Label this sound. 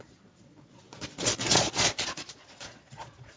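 rustling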